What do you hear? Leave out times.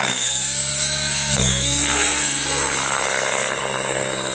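Electric radio-controlled helicopter (a 700E) in flight. A high whine from the motor and gears sits over the rotor drone, and the pitch and loudness rise and fall again and again as it swoops and makes passes.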